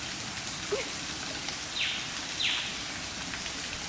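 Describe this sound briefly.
Steady rain falling.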